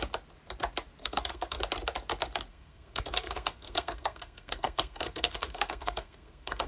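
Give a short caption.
Typing on a ROYCHE Disney Mickey Mouse retro membrane keyboard with round, typewriter-style keycaps.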